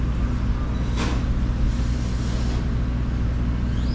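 A steady low hum made of several steady low tones, with a brief soft rustle about a second in and a short rising chirp near the end.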